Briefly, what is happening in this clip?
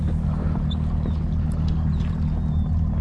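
Boat engine idling, a steady low hum, with a few faint ticks over it.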